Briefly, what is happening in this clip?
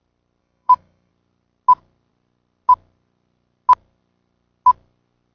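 Countdown-leader beeps.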